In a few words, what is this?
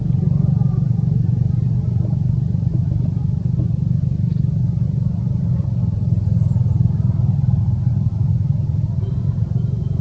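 rumble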